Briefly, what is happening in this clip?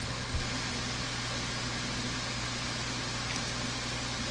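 Steady low machine hum over an even hiss.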